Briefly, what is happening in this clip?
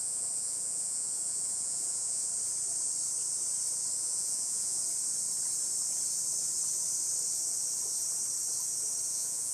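Cicadas calling in the overhanging trees: a steady, high-pitched drone.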